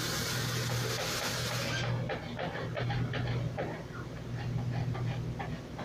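Kittens scrabbling in a woven basket of dishtowels: a rustling of cloth and basket for about two seconds that stops abruptly, then scattered light clicks and ticks as they shift about in the basket.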